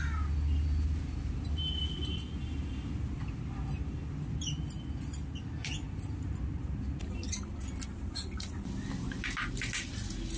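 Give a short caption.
Hot oil sizzling in a clay pot as chopped onions fry.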